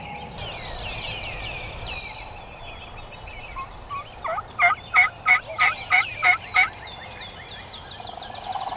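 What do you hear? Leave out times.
Turkey yelping.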